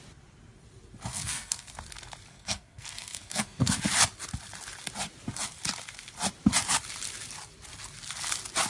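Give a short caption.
Slime being squeezed, stretched and pulled apart by hand, with crackling, tearing and crinkling sounds.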